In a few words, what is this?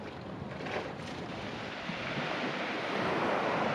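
ocean waves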